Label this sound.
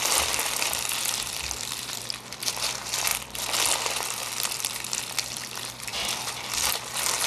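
slime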